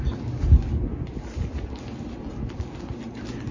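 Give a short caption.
Handling noise as plastic-wrapped fabric packs are reached for and picked up: low rumbling bumps, a few soft knocks and faint rustles.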